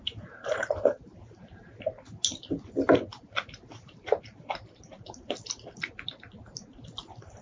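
Close-miked eating sounds: a sip of soup from a spoon about half a second in, then wet chewing with many short clicks and smacks.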